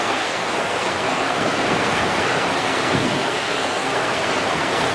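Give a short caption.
Steady rush of wind and sea water.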